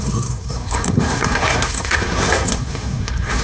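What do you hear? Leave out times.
Domestic cat purring steadily while being stroked and rolling on a tiled floor, with rustling and a few sharp clicks from its harness and leash being handled.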